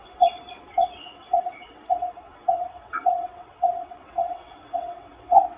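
Coppersmith barbet calling: a steady, evenly timed series of short low 'tuk' notes, just under two a second. Faint higher chirps from other small birds sound behind it.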